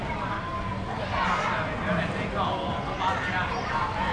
蕃薯村, Shueilin Township - Hamlet
Traditional New Year, The plaza in front of the temple, Very many children are playing games, Firecrackers, Motorcycle Sound, Zoom H6 M/S
Shuilin Township, 雲151鄉道, January 2014